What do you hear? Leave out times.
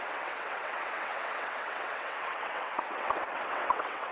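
Sea water washing and fizzing over shore rocks: a steady surf hiss, with a few small clicks.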